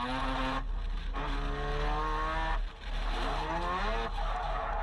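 Semi-peripheral-port Mazda rotary race engine in an RX-7 drift car revving hard under throttle, heard from inside the car, its pitch climbing and falling as the throttle is worked, with brief drops at about one, three and four seconds in.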